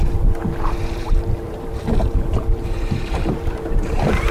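Wind buffeting the microphone and choppy water slapping against the hull of a small fiberglass skiff, in uneven low rumbles, over a faint steady hum.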